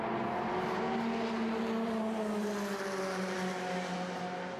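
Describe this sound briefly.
GTE-class race cars running at speed, their engine notes held high and gliding down in pitch several times.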